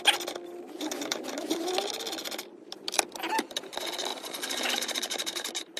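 A fast, even run of mechanical clicks from a tool working the bolts at the shifter base. It stops briefly about two and a half seconds in, then starts again.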